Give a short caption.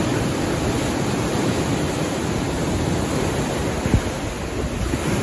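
Small sea waves washing in over shoreline rocks.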